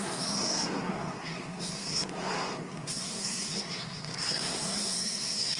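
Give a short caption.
Aerosol spray-paint can hissing in bursts, among scattered clicks and knocks.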